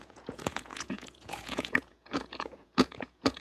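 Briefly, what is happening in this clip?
Biting and chewing a chocolate-coated vanilla ice cream cake bar on a stick: the hard chocolate shell cracks and crunches in quick snaps, with wetter chewing in between.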